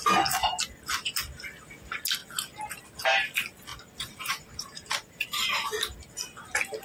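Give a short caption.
Close-miked eating sounds of a person chewing rice and chicken curry.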